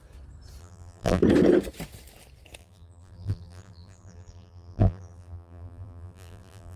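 Stihl AX 28 CS splitting axe striking a log about a second in, with a sharp crack and a brief crackle as the wood splits apart. Later come two lighter single wooden knocks as split pieces are handled and the next log is set on the chopping block.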